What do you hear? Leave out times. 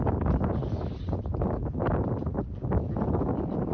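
Wind buffeting a phone's microphone: a loud, gusty low rumble that surges and dips throughout.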